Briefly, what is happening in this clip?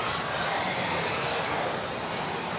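Several off-road RC buggies racing together, their electric motors whining up and down in pitch as they speed up and slow down through the corners.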